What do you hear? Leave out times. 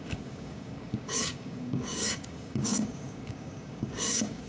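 Scratch-off lottery ticket having its coating scraped off with a scratcher: about seven short rasping strokes, mostly in pairs, with quiet gaps between.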